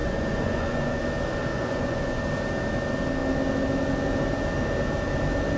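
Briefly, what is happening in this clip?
Cabin noise inside an HTM GTL8 articulated tram: a steady hum and whir of its running equipment with a constant high whine.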